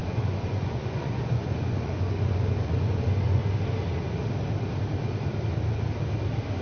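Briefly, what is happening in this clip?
The Cummins ISL9 diesel engine of a 2011 NABI 40-SFW transit bus running as the bus travels.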